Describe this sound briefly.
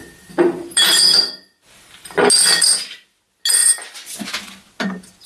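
A glass jar clinking and knocking as small metal parts are handled in it.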